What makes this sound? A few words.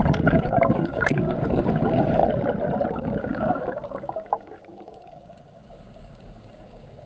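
air bubbles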